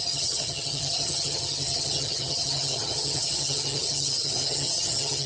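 Steady low hum with an even hiss over it, the background drone of refrigerators and a fish tank running.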